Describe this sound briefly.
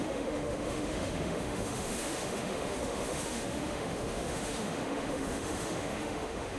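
Triple Crown RoadRailer trailers rolling past close by on their rail bogies: a steady loud rumble of steel wheels on rail, with repeated clicks as the wheels cross rail joints and recurring high-pitched wheel squeals.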